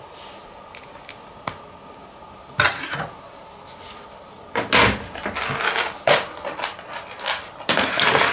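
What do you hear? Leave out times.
K'nex plastic rods and connectors being handled and snapped together, with irregular sharp clicks and short scraping rattles, and pieces tapped down on a wooden tabletop.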